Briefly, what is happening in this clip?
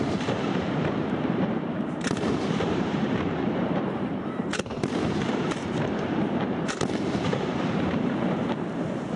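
Fireworks display.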